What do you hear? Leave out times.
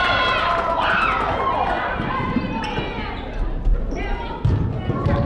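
Girls' basketball game on a hardwood gym floor: a ball bouncing in scattered thuds.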